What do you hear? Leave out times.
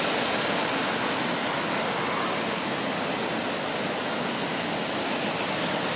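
Water rushing through a dam's spillway gates into the river below: a steady, unbroken rush of white water.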